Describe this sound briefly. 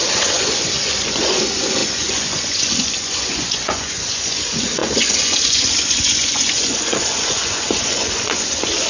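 Kitchen tap running steadily into a sink as an oven liner is rinsed clean, with a few faint knocks from the liner being handled.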